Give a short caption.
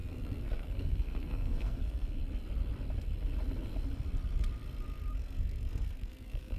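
2018 Norco Range full-suspension mountain bike descending dirt singletrack.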